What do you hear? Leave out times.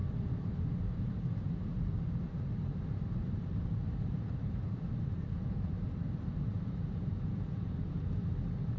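Airliner cabin noise in flight: the jet engines and rushing air make a steady deep rumble.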